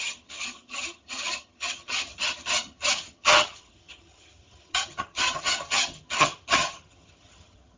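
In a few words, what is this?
screw driving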